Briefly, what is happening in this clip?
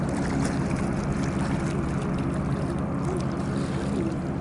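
A de Havilland Canada DHC-2 Beaver floatplane's radial engine and propeller droning steadily, slowly fading as the plane climbs away into the distance.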